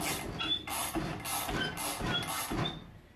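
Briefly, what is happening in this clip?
Small three-roller slip roller being worked by hand. Scattered metallic clicks and clanks.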